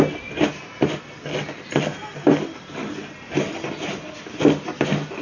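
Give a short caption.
Kitchen knife mincing garlic, onion and ginger together on a plastic cutting board.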